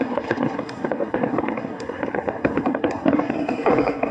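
Many fireworks and firecrackers going off in quick, irregular succession, a dense string of sharp pops and bangs. A high steady whistle sounds for about a second near the end.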